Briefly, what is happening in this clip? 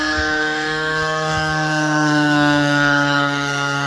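Zenoah G23cc two-stroke petrol engine of a model airplane running steadily in flight, a high buzzing note whose pitch drifts slightly up and down.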